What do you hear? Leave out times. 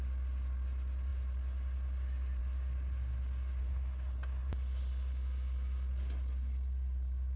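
Mack front-loader garbage truck running.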